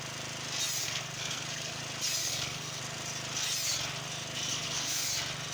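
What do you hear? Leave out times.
Petrol-engined firewood circular saw running steadily.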